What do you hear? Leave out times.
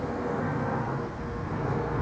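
Distant engine drone.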